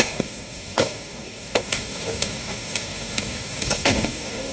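Sharp knocks of a blade chopping into green bamboo poles: two loud hits within the first second, lighter knocks after, and another loud hit about four seconds in.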